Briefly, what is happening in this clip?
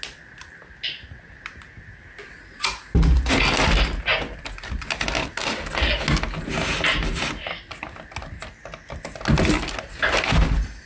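Bicycle tyres being handled in a cardboard box: packing paper rustling and crinkling, with rubber and cardboard scraping and many irregular knocks and clicks.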